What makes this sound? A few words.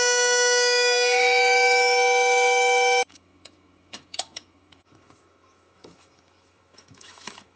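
kettle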